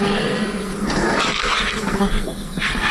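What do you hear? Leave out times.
A flying insect buzzing faintly, on and off.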